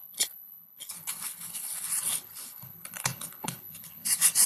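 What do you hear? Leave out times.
Blue XPS foam pieces being handled and rubbed by hand, giving intermittent rubs and scrapes.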